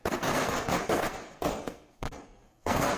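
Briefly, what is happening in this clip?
A Sunshine brand 'Turkey' string of small firecrackers (a ladi) going off as a rapid, irregular chain of sharp bangs.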